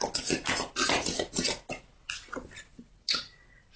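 A deck of tarot cards being shuffled overhand by hand: a quick run of light clicks and slaps as packets of cards drop from one hand into the other for about two seconds, then only a few scattered taps.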